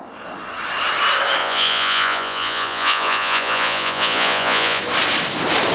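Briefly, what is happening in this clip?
F-22 Raptor's twin Pratt & Whitney F119 turbofans on a low pass and climb-out: a high whine over the jet rush as it comes by.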